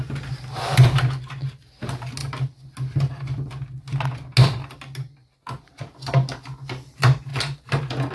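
Irregular plastic clicks, snaps and rattles as a wiring loom and its clips are pulled free of a Land Rover Discovery 4's plastic centre console housing, the sharpest snaps about half a second in and about halfway through.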